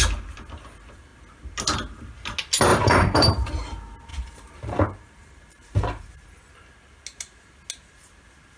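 Steel die and hydraulic press parts being handled: a string of metal clanks and knocks, the loudest cluster about two and a half seconds in, then a few light ticks near the end.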